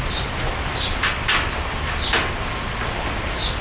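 Handling noise on a workbench as a computer case and an air blow gun are picked up and set down: two short, sharp knocks about a second and a half and two and a half seconds in, over a low steady rumble.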